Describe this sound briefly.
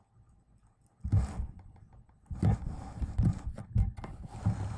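A plastic treat-dispensing ball with dry cat food inside rattling and clattering as a cat bats and rolls it across carpet.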